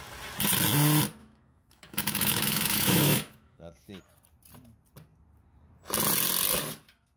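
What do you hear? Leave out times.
Milwaukee cordless drill driving drywall screws through a steel leg base into a plywood table top.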